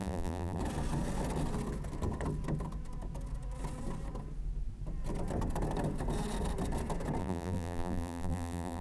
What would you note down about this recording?
a bunch of fruit flies trapped under a plastic wrap. roland r-07